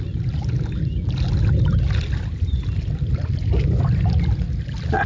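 Low, uneven rumble of wind buffeting the microphone, with a short click about four and a half seconds in.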